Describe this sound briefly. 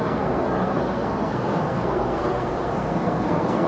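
Distant jet engines of a formation of BAE Hawk T1 jets flying overhead, a steady low rumble.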